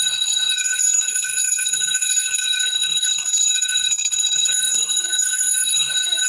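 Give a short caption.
Homemade electric bell: a small DC motor, run from a power bank, rattles a salvaged bicycle bell dome, giving a loud, continuous, rapid metallic ringing just like a bicycle bell.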